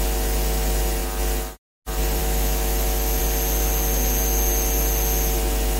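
Steady electrical hum with a hiss behind it, the background noise of the recording; it cuts out completely for a moment a little over one and a half seconds in, then carries on unchanged.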